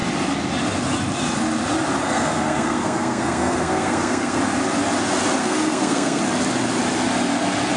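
Several dirt-track stock car engines running together at racing speed as the pack passes through a turn and down the straight: a loud, steady drone of overlapping engine notes.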